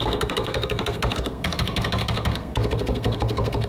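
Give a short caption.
Fast continuous typing on Marspro mechanical keyboards, comparing stock unlubricated switches with fully lubed red switches, with a few short pauses between bursts. The stock switches add a ringing 'ding' from their springs that the lubed switches lack.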